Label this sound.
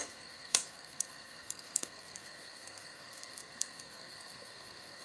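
trill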